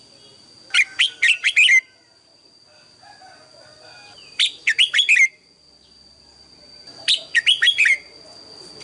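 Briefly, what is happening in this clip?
Red-whiskered bulbul singing.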